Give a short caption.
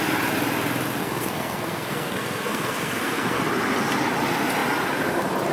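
A motor vehicle going by.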